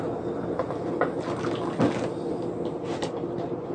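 Thick, foamy gelatin mixture pouring from a plastic bowl into an aluminium foil pan while a plastic spatula scrapes it out of the bowl, with a sharp tap about two seconds in.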